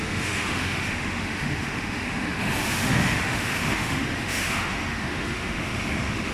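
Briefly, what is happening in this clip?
Factory noise of a multi-blade rip saw line for wood boards and MDF running: a steady mechanical hum from its motors and roller conveyors.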